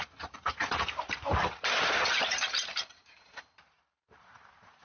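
A wooden cabinet knocking and clattering as it is handled, then a loud breaking crash about two seconds in that lasts about a second.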